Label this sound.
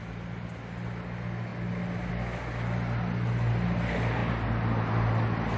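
engine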